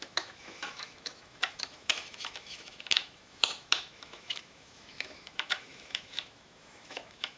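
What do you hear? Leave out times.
Irregular clicks and taps of hard plastic as trading cards and small toy parts are handled and pushed into the slots of a plastic toy vault playset.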